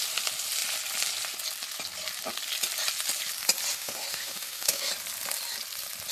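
Chopped onion dropped into hot oil with cumin seeds and dried red chillies in a steel kadai, breaking into a sudden sizzle and frying with a steady hiss. A metal spatula stirs and scrapes against the pan, giving scattered clicks.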